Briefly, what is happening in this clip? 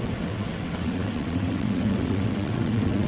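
Steady low hum over a background hiss, with a few faint ticks.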